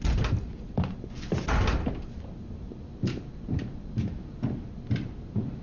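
A door opening and shutting, with a sharp knock and a heavier thud in the first two seconds. Then footsteps on a hard floor, about two steps a second.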